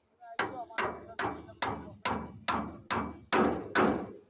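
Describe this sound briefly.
Hammer blows on metal at the open gear housing of a ZS1115 single-cylinder diesel engine, each strike ringing briefly.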